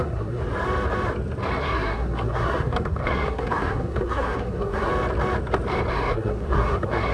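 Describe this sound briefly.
Cricut cutting machine's motors whirring in quick stop-start moves as the blade carriage traces a cut over cardstock on the mat, a cut the owner says the machine is not making.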